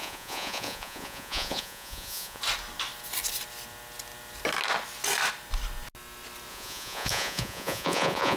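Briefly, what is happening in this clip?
Scattered small clicks and rattles of hand tools working screws and plastic clips on a car's side skirt.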